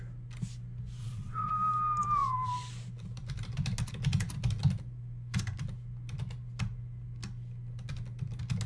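Typing on a computer keyboard, a run of quick key clicks through the second half. About one and a half seconds in, a short whistled note slides down in pitch, with a steady low hum underneath.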